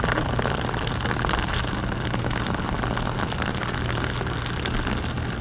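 A metal magnet dragged on a rope across asphalt, a steady gritty scraping crackle that fades slightly as it moves away.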